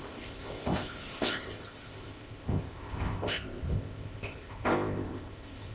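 Talgo 'Strizh' passenger train rolling slowly over a gauge-changing installation, heard from between the rails beneath it: a steady low rumble with several sharp metallic clanks and clinks at uneven intervals as the wheelsets pass through. The wheels are being shifted from 1435 mm to 1520 mm gauge.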